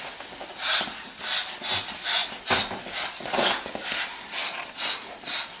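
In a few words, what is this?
cockatoo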